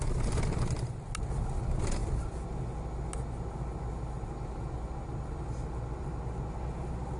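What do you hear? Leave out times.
Car driving at road speed, heard from inside the cabin: a steady low rumble of engine and tyres.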